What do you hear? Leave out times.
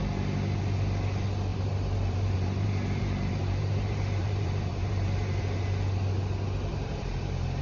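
Cessna 172's piston engine and propeller heard from inside the cockpit, running steadily at reduced power on final approach with a deep hum.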